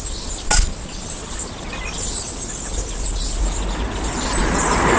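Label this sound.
air rifle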